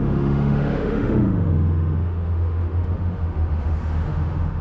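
A motor vehicle passes close by, its engine sound swelling and then dropping in pitch as it goes. A steady low hum of road and wind noise continues afterwards.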